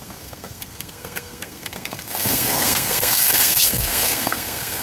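Hushed car interior, then from about two seconds in a soft rustle with a few small clicks as the men shift in their seats, their leather jackets and clothing moving.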